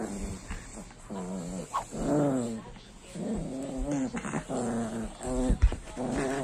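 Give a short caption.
Miniature pinscher growling while she mouths and tugs a plush toy against a teasing hand.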